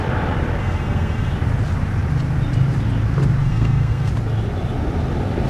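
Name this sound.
doorbell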